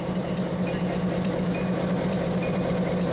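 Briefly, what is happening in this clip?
Diesel switcher locomotive running as it rolls slowly past close by, with a steady engine drone.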